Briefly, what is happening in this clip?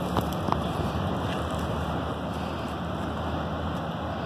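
Steady outdoor background noise beside a stream.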